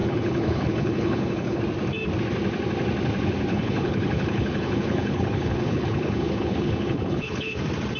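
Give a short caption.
Railway motor trolley running steadily along the track, its engine and wheel noise constant.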